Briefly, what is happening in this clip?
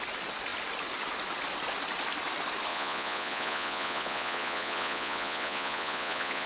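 A pondless waterfall's water runs steadily over granite boulders into a gravel basin.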